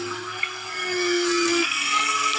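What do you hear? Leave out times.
Electric motors of a radio-controlled model excavator whining as the boom and arm move.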